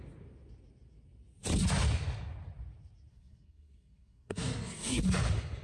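Aerial fireworks shells bursting: a sharp bang right at the start, a big boom about one and a half seconds in and another about four and a half seconds in, each dying away over a second or so.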